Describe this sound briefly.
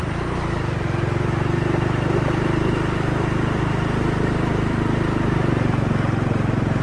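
Motorcycle engine running steadily as the bike is ridden slowly through floodwater.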